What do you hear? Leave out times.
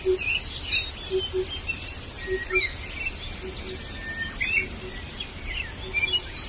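A chorus of small birds chirping and twittering, many short high calls overlapping.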